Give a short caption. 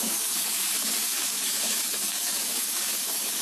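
Canned mushrooms going into hot oil and sautéed onions in a frying pan.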